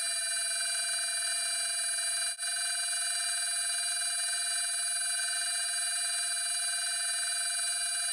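Steady high-pitched whine of a CNC machining centre's high-speed spindle while a 3.2 mm solid-carbide drill-reamer drills aluminium. The whine drops out briefly about two seconds in, then continues unchanged.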